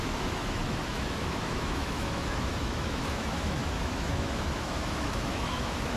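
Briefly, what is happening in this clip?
Rushing water of a fast mountain river pouring over boulders in rapids, a steady, unbroken rush.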